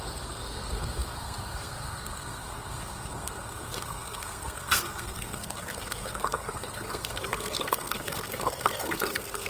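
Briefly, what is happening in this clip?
Shallow creek running over stones and gravel with a steady rippling rush.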